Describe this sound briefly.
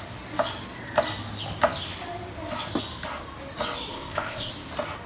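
Kitchen knife chopping spring onions on a wooden cutting board.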